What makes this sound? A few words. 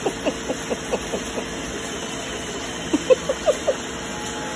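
robot vacuum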